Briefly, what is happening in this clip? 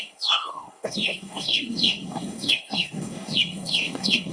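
Chickens.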